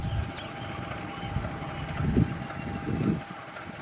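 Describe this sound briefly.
GE-built CC 203 diesel-electric locomotive idling while it stands at the platform.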